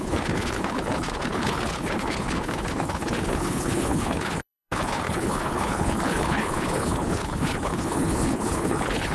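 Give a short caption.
Speedboat running fast over open sea: wind buffeting the microphone over rushing water and the boat's engine drone.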